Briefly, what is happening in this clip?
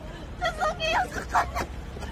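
A high-pitched voice calling out in several short phrases over a steady low rumble of a car or street traffic.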